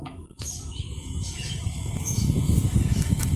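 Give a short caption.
Multilaser 15 cm mini desk fan running close to the microphone.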